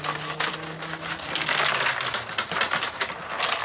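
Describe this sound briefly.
Loose metal washers rattling and clattering inside a fuel tank as it is shaken, with diesel fuel sloshing around them to scour debris off the tank's inside walls.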